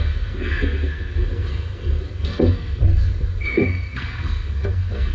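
Ball hockey play in a gymnasium: scattered sharp clacks of sticks and ball on the hardwood floor, echoing in the hall, over a steady low rumble, with a brief high shoe squeak about three seconds in.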